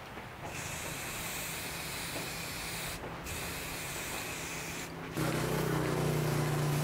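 Aerosol spray can hissing in three spurts, with short breaks between them, as it coats the blade of the machete. A louder low hum joins the hiss for the last two seconds.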